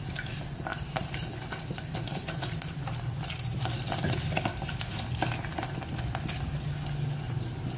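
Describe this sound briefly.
Prawn crackers deep-frying in hot cooking oil, sizzling steadily with many small pops and crackles as they puff up.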